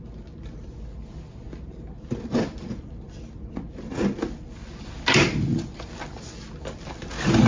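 Package handling: a few separate knocks and clunks as a black cardboard product box and scissors are handled inside a shipping box, the sharpest knock a little past halfway.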